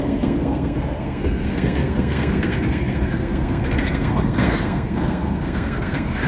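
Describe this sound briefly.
Freight train covered hopper cars rolling past at close range: a steady rumble of steel wheels on the rails.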